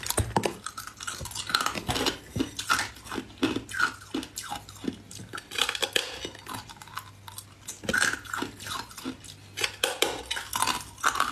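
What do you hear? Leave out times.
Hard ice being bitten and chewed: a steady run of sharp cracks and crunches as pieces snap off a thin slab of ice and break up between the teeth.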